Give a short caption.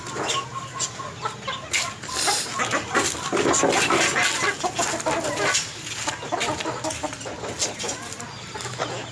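White Leghorn chickens clucking while they peck at chopped greens on concrete, with many short sharp pecking taps among the calls.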